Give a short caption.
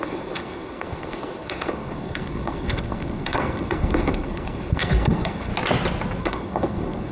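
Irregular small metallic clicks and taps of a 5 mm Allen key being turned and re-seated in the mounting bolt of a motorcycle steering damper as the bolt is tightened by hand.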